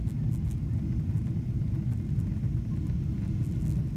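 Steady low rumble of an airliner's jet engines and rushing air, heard from inside the passenger cabin in flight.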